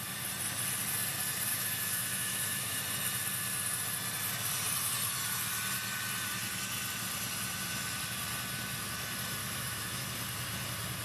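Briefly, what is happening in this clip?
Car engine idling steadily with a deep, even exhaust note.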